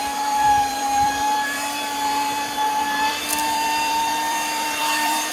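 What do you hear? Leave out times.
Leaf blower running at full throttle, blowing debris out of the gutter.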